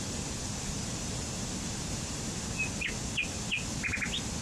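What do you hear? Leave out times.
A stream rushing steadily over rocks.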